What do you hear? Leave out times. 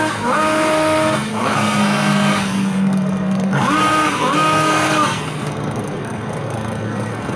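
Stihl HS 82T two-stroke petrol hedge trimmer sped up to double speed, its engine revving up and easing off in quick repeated cycles as the blades cut.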